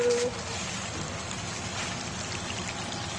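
Vegetables frying in a pan on the stove, a steady, even sizzle.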